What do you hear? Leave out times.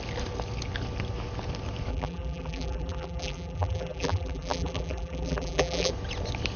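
Dry leaf litter and twigs crackling and rustling in scattered small clicks as a vervet monkey forages close by, picking at the ground and eating. A steady low hum runs underneath.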